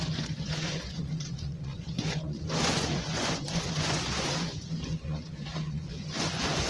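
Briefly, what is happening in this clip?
Fabric rustling and rubbing close to a phone's microphone, in uneven waves with a few small clicks, over a steady low hum.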